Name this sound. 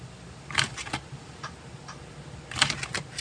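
binder pages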